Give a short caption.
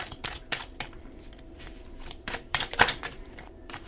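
A deck of oracle cards being shuffled by hand.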